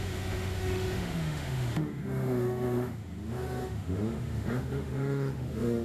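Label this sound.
car engine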